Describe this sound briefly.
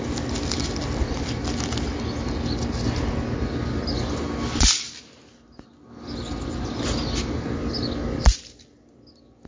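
Snap pops (bang snaps) going off one at a time on hard ground.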